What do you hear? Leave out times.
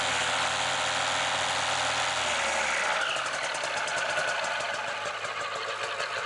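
Paramotor engine and propeller running.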